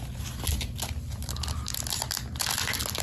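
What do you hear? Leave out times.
Foil Pokémon booster pack wrapper crinkling and tearing open.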